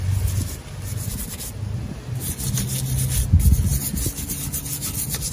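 Hand scrubbing on a Honda B-series transmission case to strip grease buildup: rapid rubbing strokes, with a few dull knocks.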